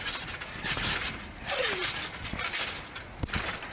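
Children bouncing and landing on a trampoline mat, a few irregular thumps and knocks. A short falling vocal sound comes about two seconds in.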